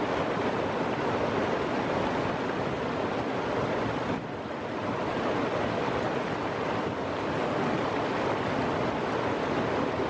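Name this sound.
river rapids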